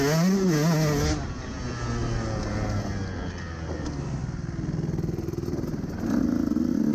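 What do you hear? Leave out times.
KTM 150 SX two-stroke single-cylinder engine being revved hard.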